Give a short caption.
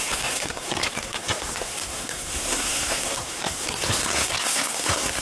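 A bicycle being taken through mud and undergrowth on an overgrown trail: a steady rustle with many irregular crackles and snaps.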